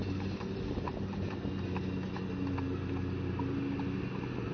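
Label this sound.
horse hooves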